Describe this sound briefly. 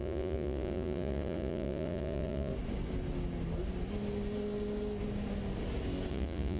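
Lotus Cup race car's engine heard from inside the cockpit.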